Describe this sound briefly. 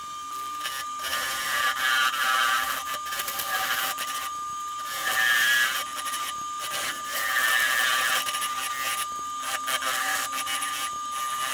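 A gouge cutting a spinning canary wood and bloodwood blank on a wood lathe: a loud hissing cut, broken again and again by short gaps as the tool lifts off, over a steady high whine.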